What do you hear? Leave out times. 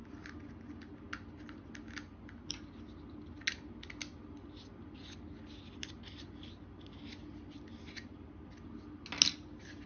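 Hard plastic toy parts clicking and tapping as the legs of a take-apart dinosaur toy are fitted on and fixed with plastic screws: scattered sharp clicks.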